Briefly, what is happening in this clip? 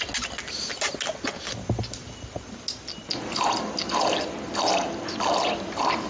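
A cow being hand-milked into a metal bucket.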